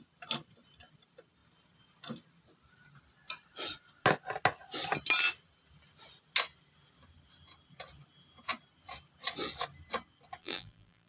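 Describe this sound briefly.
Metal clicks and clinks of a hand wrench and socket on the cylinder head nuts of a Yamaha Mio scooter engine as the head is bolted down. The clicks come irregularly.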